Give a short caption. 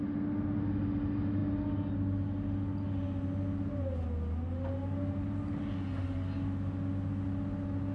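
Kobelco SK250LC excavator's diesel engine running steadily under load.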